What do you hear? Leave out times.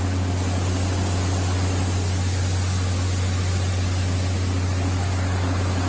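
REM VRX grain vacuum running off a tractor's PTO shaft while it cleans out a grain bin: a loud, steady hum under a constant rush of air and grain.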